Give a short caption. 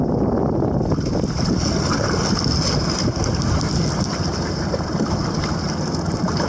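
Wind buffeting the microphone in gusts over small waves lapping against a boat on open water, with a faint steady high whir throughout.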